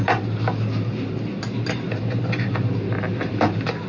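A few faint clicks and taps as a pointed tool is pushed into a thin cardboard toothpaste box to make a hole; the clearest come shortly after the start and about three and a half seconds in.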